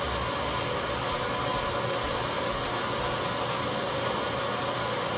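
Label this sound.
washing machine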